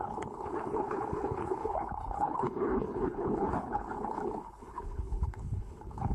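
Muffled underwater sound picked up by a camera held under shallow sea water: sloshing and gurgling water with scattered sharp clicks and a steady hum.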